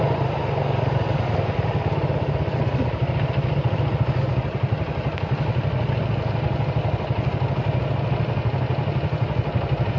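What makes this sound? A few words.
motorcycle engine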